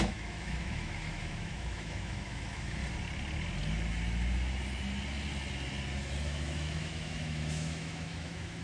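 Off-road racing buggy's engine running low and heavy as the buggy manoeuvres, its pitch rising about four seconds in and holding there. A short sharp knock is heard right at the start.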